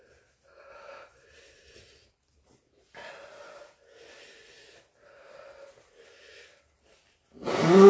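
A man breathing hard in quick, breathy puffs through his open mouth, from the burn of hot chilli peppers. Near the end he blows his nose into a tissue with one loud, honking blow.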